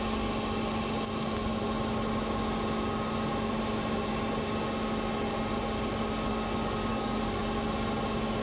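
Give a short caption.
CNC machine running: a steady mechanical hum with several constant tones over an even noise, the low tone the strongest.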